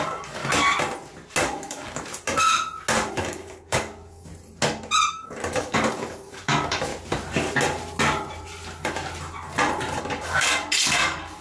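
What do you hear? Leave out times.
Rubber bicycle tyre being worked off the wheel rim by hand: the tyre bead squeaks and creaks against the rim in short bursts, with irregular knocks and clicks.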